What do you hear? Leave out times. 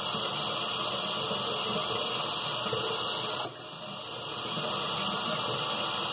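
Water running steadily from a tap into a bathroom sink, a rushing hiss that dips briefly a few times.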